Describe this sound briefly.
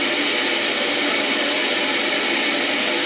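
Steady, even hiss with no distinct sounds standing out of it.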